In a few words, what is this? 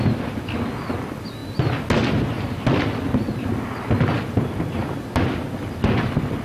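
fireworks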